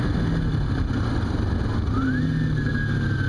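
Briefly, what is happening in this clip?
Kawasaki Ninja 250's parallel-twin engine running under wind rush while riding.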